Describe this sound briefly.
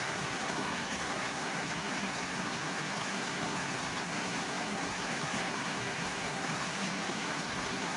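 Small rocky creek cascading over a series of little drops.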